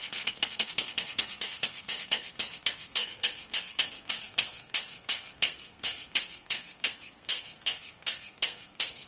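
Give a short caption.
Model RMC Paradox non-compression single-cylinder gasoline engine with Ford buzz-coil ignition, flipped over by hand, firing with a sharp metallic pop each stroke.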